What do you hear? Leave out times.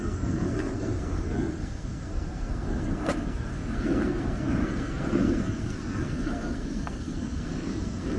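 Outdoor background: a steady low rumble with indistinct voices of people around.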